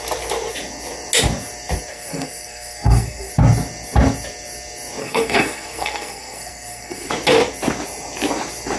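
Irregular metal knocks, taps and clinks of hand tools working at a stuck oil pan on a tractor engine, prying and tapping to break it loose. The sharpest knocks come about one and a half seconds in and near the end.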